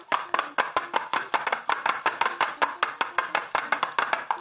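Homemade paper-plate pellet drum (rattle drum) being twirled: pasta-tube pellets on strings strike the two paper plates in a rapid, even run of light taps.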